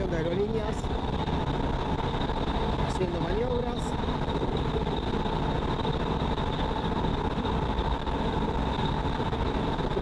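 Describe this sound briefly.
Passenger train running along the track, heard from inside the coach: a loud, steady rumble of wheels on rail with a steady hum over it.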